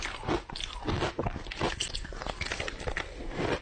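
Close-miked crunching and chewing of crushed matcha ice, a rapid run of crisp crunches several times a second.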